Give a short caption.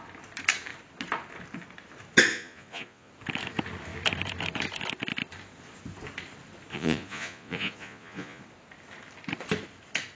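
Small toy car built from magnetic wooden Tegu blocks, pushed and rolled by hand on a wooden tabletop. Stretches of rolling-wheel rumble alternate with sharp clicks and knocks of the wooden pieces.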